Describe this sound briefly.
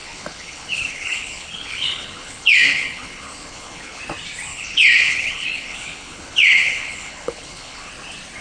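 A bird calling in forest.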